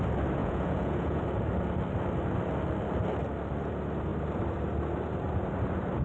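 Wind rushing over a phone microphone on a moving motor scooter, with the scooter's engine running steadily underneath. A couple of short knocks come near the end.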